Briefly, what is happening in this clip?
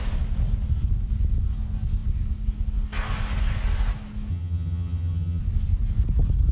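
Launch-pad audio of a fuelled Falcon 9.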